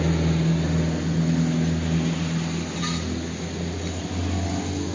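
A steady, low engine hum, with a brief click about three seconds in.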